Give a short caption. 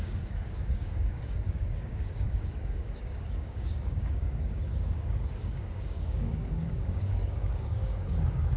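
Outdoor spring ambience: a steady deep rumble, with faint, scattered bird chirps above it.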